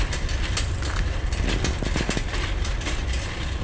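A city bicycle rolling along a paved path, with irregular light rattling and clicking and a few knocks about two seconds in, over a low uneven rumble.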